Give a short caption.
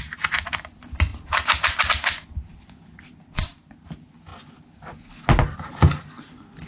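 Steel gearbox gears and shaft from a 125 pit bike clicking and clinking against each other as they are handled and slid together: quick runs of small metallic clicks, a couple of single sharp clinks.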